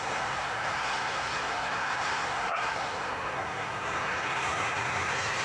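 A car passing on the road, its road noise slowly building, with a single short bark from a border collie about two and a half seconds in as she runs to herd it.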